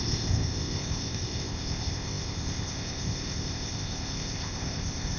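SABALON 420 mL aerosol hair spray can spraying continuously with a steady hiss, its nozzle held down in a test of how long the spray lasts. A steady low rumble runs underneath.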